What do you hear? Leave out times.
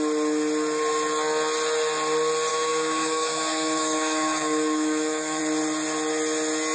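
Gas-engine pressure washer running steadily while spraying through a rotating surface cleaner.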